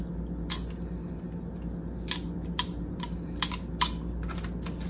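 Plastic spice jar of ground ginger being shaken and tapped over an oven bag of seafood, giving a series of sharp, irregular clicks.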